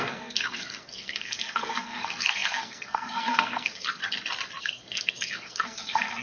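Water running and splashing over a steam-iron part, rinsing off the vinegar used to loosen the limescale.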